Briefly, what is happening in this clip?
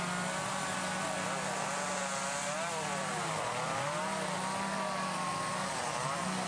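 Chainsaws and power carving tools running continuously: a steady motor drone under higher whines that rise and fall in pitch as the tools rev.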